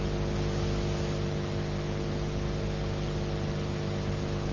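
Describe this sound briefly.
Steady electrical mains hum with a constant hiss underneath and nothing else: the empty sound track of a silent film transfer.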